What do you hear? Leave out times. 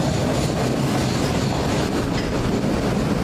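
Boston Red Line subway train approaching through the tunnel and rolling into the platform: a loud, steady rumble of steel wheels on the rails.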